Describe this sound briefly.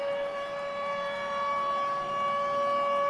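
Air-raid siren wailing in slow cycles.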